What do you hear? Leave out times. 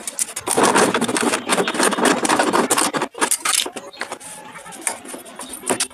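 Hard plastic mudguard panel being pushed and worked into place against a scooter's plastic body.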